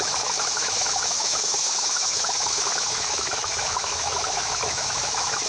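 Running water, like a flowing stream, a steady bright rush with small splashy crackles, fading in at the start and fading out near the end.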